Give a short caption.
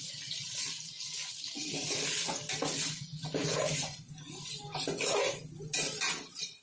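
A ladle stirring chicken pieces in masala gravy around a metal pot, with irregular scrapes and clicks against the pot, while the gravy sizzles in the hot oil.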